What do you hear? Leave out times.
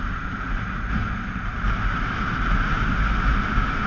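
Honda Africa Twin XRV750's V-twin engine running under load on a winding uphill climb, mixed with wind rushing over the microphone. The engine sound swells and eases a few times through the bends.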